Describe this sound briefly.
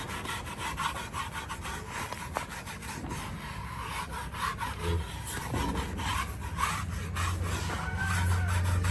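Hands rubbing and massaging a horse's coat: a steady scratchy rubbing made of many quick, repeated strokes.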